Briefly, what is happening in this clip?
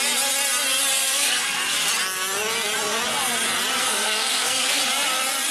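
Several 1/5-scale gas RC trucks racing, their small two-stroke engines revving up and down together in a wavering, overlapping buzz as they throttle through the corners and jumps.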